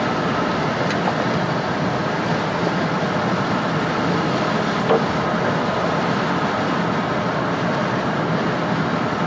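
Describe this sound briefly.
Steady noise inside a car driving through heavy rain: tyres hissing on the wet road, with rain and wind on the car.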